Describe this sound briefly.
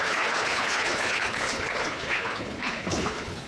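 Audience applauding steadily.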